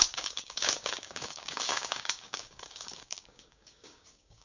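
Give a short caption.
Foil Pokémon booster pack wrapper being crinkled and torn open by hand.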